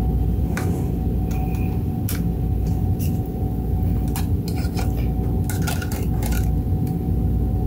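Scattered light clicks and ticks from the opened Kenmore sewing machine's metal mechanism as it is handled and turned by hand, over a steady low hum.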